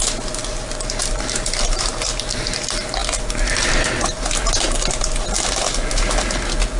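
Foil wrapper of a trading-card hobby pack crinkling and tearing as it is opened, then the cards sliding out. The sound is faint: a dense run of small clicks and rustles over a steady low hum.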